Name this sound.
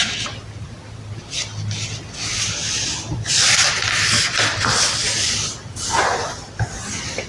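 paper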